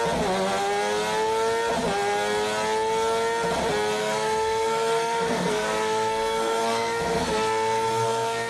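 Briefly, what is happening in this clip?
Superbike engines at full-throttle acceleration through the gears, three runs joined one after another with a brief silence between them.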